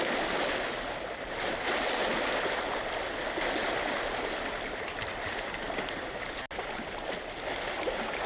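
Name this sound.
rushing water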